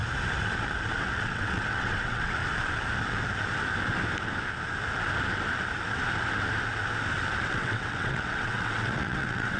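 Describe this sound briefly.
Wind on the camera of a wingsuit BASE jumper.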